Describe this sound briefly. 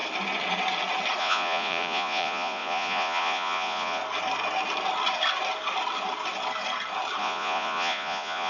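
Manual metal lathe running while a twist drill in the tailstock cuts into a square steel plate spinning in the chuck: a steady machining rattle and scrape with scattered ticks.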